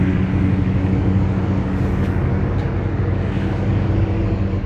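Steady drone of a vehicle travelling at speed: a low engine hum over constant road and wind noise.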